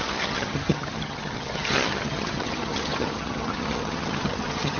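Shallow stream water sloshing and splashing around people wading and working in it, with a few dull knocks and a faint steady hum underneath.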